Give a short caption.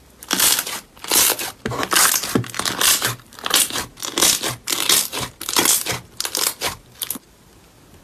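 Slime pressed and squeezed by hand in a plastic tub, giving quick runs of sharp sticky pops and crackles as trapped air bursts out.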